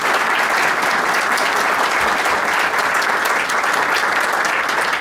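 Audience applauding, with many hands clapping steadily at the end of a speech.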